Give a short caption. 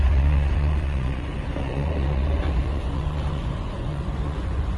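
Diesel engine of a Foton Auman semi-trailer truck running as it pulls a loaded container trailer slowly past.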